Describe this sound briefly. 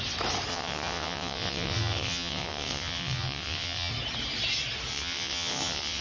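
A large crowd of diamond doves packed in wire cages, flapping and shuffling: a steady rustle of wings with frequent short flurries.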